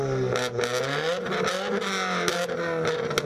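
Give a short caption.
Modified Subaru WRX's turbocharged flat-four, revved up and down repeatedly through a loud aftermarket exhaust, with a few sharp pops.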